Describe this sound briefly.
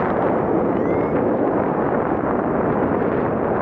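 Steady rush of wind across the camera microphone.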